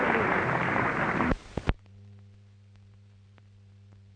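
Old newsreel optical soundtrack. A loud, noisy passage cuts off abruptly about one and a half seconds in, with a couple of sharp clicks. What follows is a faint steady hum with light crackle and one more click at the end.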